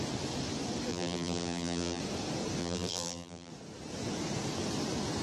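Storm surf and wind rushing over the microphone as one steady noise. It drops away briefly a little past halfway, then returns.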